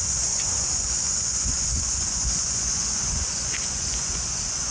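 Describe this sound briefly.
Steady chorus of insects chirring, a high, even buzz, over a low irregular rumble, with a few faint ticks.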